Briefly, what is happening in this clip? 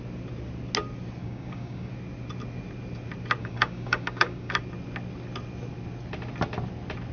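Scattered light clicks and taps from a reef-light mounting bracket and its legs being handled and fitted together, with small screws started into the bracket with a screwdriver.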